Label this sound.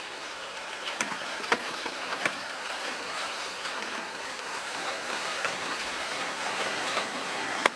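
water gushing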